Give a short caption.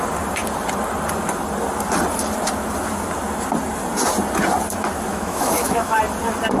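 Handling noise on a police body camera: a steady hiss with a scattering of sharp clicks and knocks as a handcuffed person is seated in the back of a patrol SUV.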